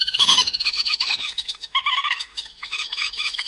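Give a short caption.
Recorded calls of the cuốc biển, a waterhen-type rail, played as a trapping lure.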